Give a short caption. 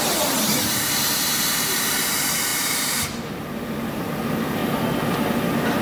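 Scharmann HeavyCut 3.3 CNC horizontal boring mill running with a steady mechanical whir and hiss.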